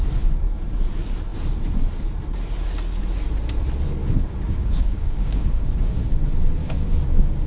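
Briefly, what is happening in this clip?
Subaru Outback driving on a rough winter road, heard inside the cabin: a steady low rumble of tyre and road noise. A few short knocks come through as it goes over bumps and potholes.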